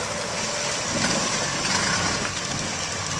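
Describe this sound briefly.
Mudd Ox amphibious tracked ATV's engine running steadily as the machine pushes through flooded swamp water, growing louder as it approaches.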